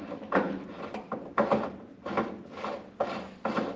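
Irregular metal clicks and knocks, about a dozen in four seconds, from tools and a rusted hydraulic hose fitting being handled while the fitting is put back together.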